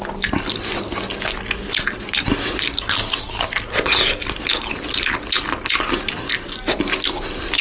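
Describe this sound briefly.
Close-up chewing and biting of a mouthful of fried rice and chicken curry eaten by hand, with many small wet clicks.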